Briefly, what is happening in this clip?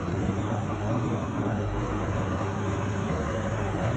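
Fiat 640 tractor's four-cylinder diesel engine running steadily under load, driving a wheat thresher whose machinery runs continuously alongside it.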